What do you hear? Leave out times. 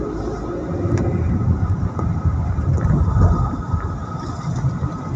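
Car engine and tyre rumble heard from inside the cabin while driving, the engine note rising and falling as the car speeds up and slows.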